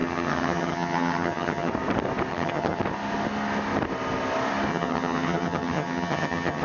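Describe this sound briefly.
Inflatable boat's outboard motor running at speed, with wind buffeting the microphone and water spraying off the hull.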